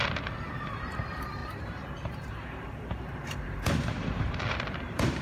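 Aerial firework shells bursting overhead: three sharp bangs in the second half, roughly a second apart, over a steady low outdoor background.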